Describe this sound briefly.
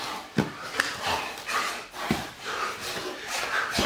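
Two men breathing hard as they grapple on a gym mat, with a few sharp slaps and thuds of bodies and hands against each other and the mat.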